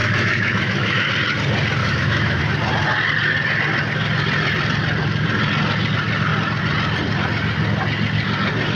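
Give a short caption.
WDG4G diesel locomotive accelerating past with a freight train.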